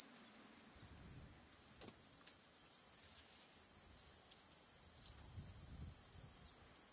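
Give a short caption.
Steady high-pitched chorus of insects, crickets or cicadas, trilling without a break, with soft low rumbles coming and going underneath.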